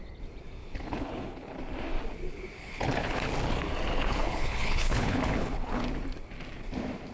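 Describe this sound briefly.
Mountain bike riding over a loose gravel trail: tyres crunching and hissing over the stones.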